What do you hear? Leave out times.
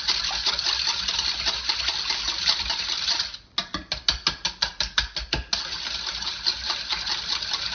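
Wire whisk beating a thin vinegar-and-oil dressing in a stainless steel bowl, a fast rattling of wires against the metal.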